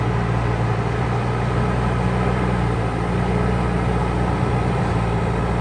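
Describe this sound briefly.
JCB backhoe loader's diesel engine running steadily under load as the machine moves along a dirt track, its front bucket pushing soil.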